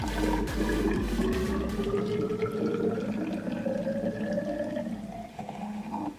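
Water pouring from a small aluminium cooking pot into a tall graduated measuring cylinder. The pitch of the splashing rises steadily as the column of water fills, then stops abruptly about six seconds in.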